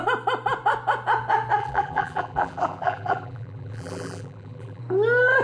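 A person laughing, a quick run of ha-ha pulses at about five a second lasting about three seconds, followed by a short breath and a falling voiced laugh sound near the end.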